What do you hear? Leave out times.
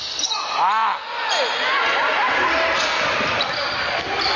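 Basketball bouncing and knocking on a gymnasium's hardwood floor during a game, amid continuous shouting and chatter from players and spectators.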